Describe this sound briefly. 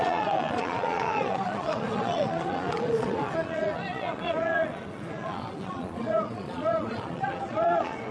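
Several male voices shouting and calling to one another at once, players on the pitch heard without any crowd noise in an empty stadium.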